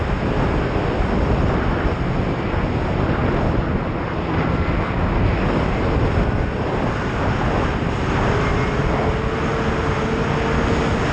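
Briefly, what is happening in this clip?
Snowmobile running at speed, engine and track noise under heavy wind buffeting on the microphone.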